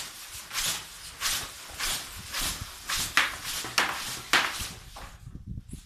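Large fabric wings of a homemade human-powered ornithopter flapped fast by hand: a rhythmic whooshing of air, about three beats every two seconds, with a low rumble under it. The flapping stops near the end.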